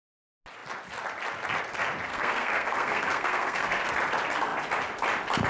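Audience applauding, cutting in abruptly about half a second in and continuing steadily.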